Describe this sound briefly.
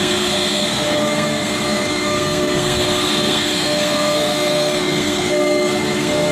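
Four-spindle CNC router's air-cooled spindle cutting a wood panel: a steady, loud machine whine of several tones.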